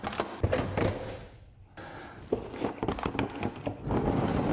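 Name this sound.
tool cart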